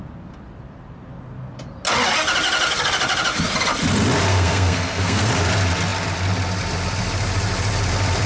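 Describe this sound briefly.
A 1967 Dodge Coronet R/T's 426 Hemi V8 being started: after a couple of clicks.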